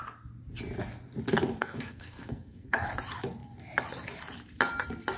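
Steel spoon stirring a wet mixture in a stainless steel bowl, with irregular clinks and scrapes of metal on metal.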